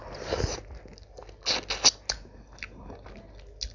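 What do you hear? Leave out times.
Close-miked eating: wet chewing and mouth smacking on mouthfuls of rice and mutton curry eaten by hand.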